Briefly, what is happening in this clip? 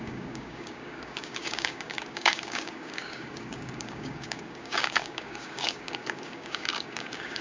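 Foil wrapper of a 2020 Panini Legacy football card pack being torn open by hand.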